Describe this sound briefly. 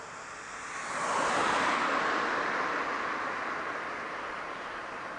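A vehicle passing by.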